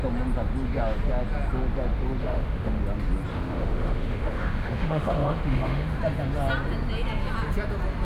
YongZhi Park, Taipei City - chat
Sitting in the park, Traffic Sound, Elderly voice chat, Birds singing
Binaural recordings
Zoom H4n+ Soundman OKM II
Taipei City, Taiwan